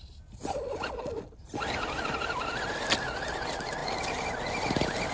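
Electric motor and gearbox of an RC scale crawler whining as it drives through snow. The whine wavers and rises a little from about one and a half seconds in, after a nearly quiet start broken by a short burst.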